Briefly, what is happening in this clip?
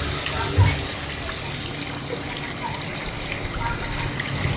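Steady running or splashing water.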